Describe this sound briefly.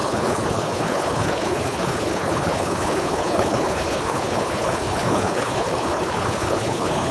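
Creek water rushing and splashing down a small cascade over boulders into a pool: a steady, even rush with no breaks.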